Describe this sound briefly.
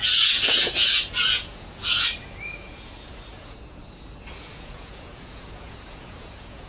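Eurasian jay screeching.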